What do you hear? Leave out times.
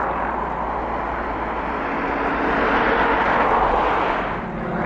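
Radial piston engines of Yak-52 and Yak-54 aerobatic aircraft droning overhead, swelling and fading with rising and falling pitch as the planes manoeuvre.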